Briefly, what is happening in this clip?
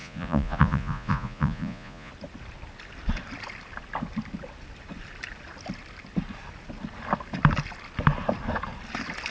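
Choppy lake water slapping and splashing against a kayak's hull, in irregular splashes.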